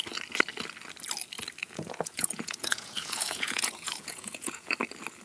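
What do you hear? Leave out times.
Close-miked biting and chewing of grilled tomahawk steak: a dense, irregular run of wet mouth clicks and smacks as the meat is torn off the bone and chewed.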